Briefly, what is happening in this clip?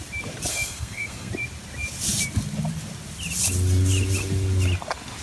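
American Aberdeen heifers eating from loose hay.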